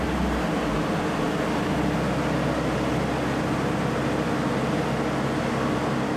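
Mercedes-Benz C450 AMG's twin-turbo V6 through a Meisterschaft GTC cat-back exhaust, running at a steady low drone under a dense wash of road and wind noise.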